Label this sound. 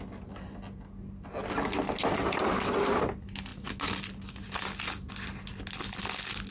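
plastic packaging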